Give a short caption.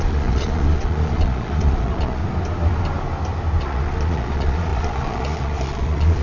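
Cabin noise of a Jaguar I-PACE electric robotaxi driving in city traffic.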